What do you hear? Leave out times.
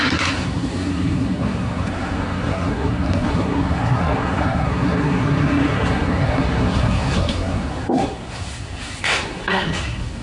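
Cast-iron and steel parts of an antique Pickering steam-engine governor clinking and knocking as they are handled in a bench vise.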